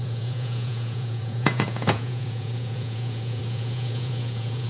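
Butter foaming and sizzling in a hot cast iron skillet, a steady hiss over a low hum, with three sharp clicks a little under two seconds in.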